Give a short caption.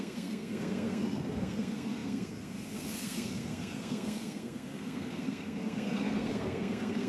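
Freight train wagons carrying containers and lorry trailers rolling past close by: a steady, loud rumble of steel wheels on rail, with a few sharp clicks from the wheels.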